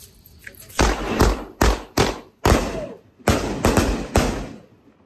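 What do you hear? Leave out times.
Consumer firework cake, a 23-shot Pyro Hero repeater, firing.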